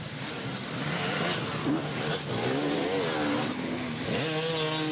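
Dirt bike engines revving hard under load as riders climb a steep hill, the pitch rising and falling with the throttle. Near the end one bike's engine sweeps up to a high, steady rev, the loudest part.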